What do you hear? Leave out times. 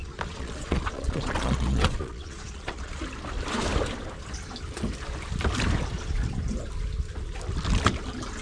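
Water trickling and lapping around a small fishing boat, with scattered knocks and handling noises from fish being unhooked on the deck. A faint steady hum runs underneath.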